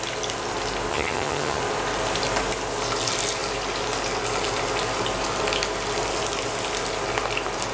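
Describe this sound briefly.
Sliced garlic sizzling in shallow mustard oil in a pan, with frequent sharp pops and crackles.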